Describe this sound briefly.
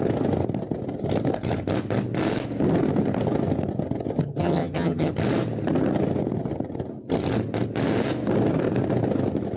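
Custom 1960s Pontiac's engine running and revving through its dual exhaust, with rapid sharp pops as the exhaust flame throwers ignite fuel in the tailpipes.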